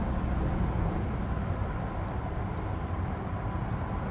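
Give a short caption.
Steady freeway traffic noise from the interstate alongside: many cars and trucks passing at speed, their tyres and engines blending into one continuous low rumble with faint passing whines.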